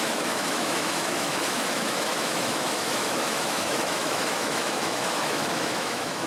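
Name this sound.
stream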